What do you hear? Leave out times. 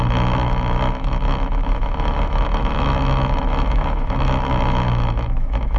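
Quad bike engine running under load on a dirt track, heard from the bike itself. The engine note rises and falls several times as the throttle changes.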